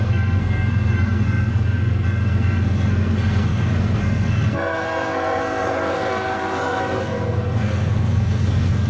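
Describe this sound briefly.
Locomotive air horn on a GE ES44C4 sounding the long-long-short-long grade crossing signal, over the steady rumble of the approaching diesels.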